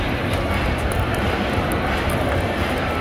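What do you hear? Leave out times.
Steady outdoor ambience: a low rumble and even noise haze, typical of wind on a handheld phone microphone, with faint sounds of people moving nearby.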